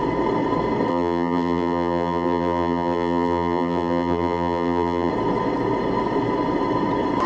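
Scale-model live-steam walking beam engine running under steam and turning its paddle wheels: a steady mechanical running noise. The sound shifts slightly just before the end.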